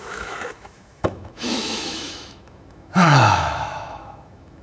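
A man draws a sharp, breathy gasp and then lets out a long sigh that falls steadily in pitch, with a single sharp click just before the gasp.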